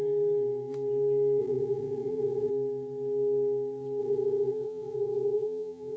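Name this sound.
singing bowl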